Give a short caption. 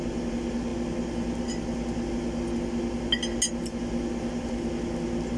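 A steady low hum runs throughout.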